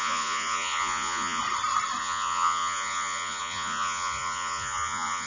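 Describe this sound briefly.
Small handheld hair dryer blowing steadily as it dries a wet kitten's fur.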